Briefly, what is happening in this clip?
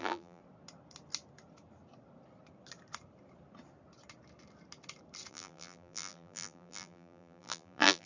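Socket ratchet clicking in short, irregular strokes as a nut is tightened onto a bolt, with light metal clinks of the tools.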